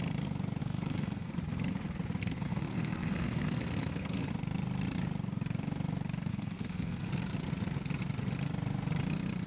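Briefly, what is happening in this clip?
Briggs & Stratton LO206 kart engine, a single-cylinder four-stroke, running steadily close to the microphone with no big revs.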